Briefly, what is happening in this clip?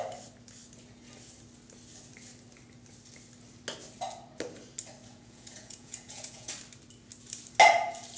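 A dog barking now and then, single short barks at irregular intervals.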